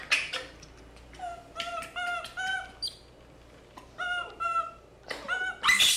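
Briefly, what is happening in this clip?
Baby macaques calling.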